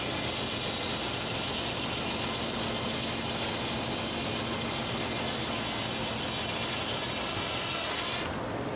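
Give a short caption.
Large circular blade of an antique sawmill ripping through a log lengthwise, a loud steady whine of the saw in the wood.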